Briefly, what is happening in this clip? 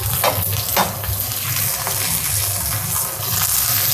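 Bone-in pork loin chop sizzling in hot oil in a frying pan as it is turned over with metal tongs.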